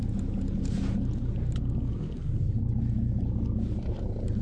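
Boat engine running steadily with a low hum that dips briefly about halfway through. Scattered light clicks come from a conventional fishing reel being wound in.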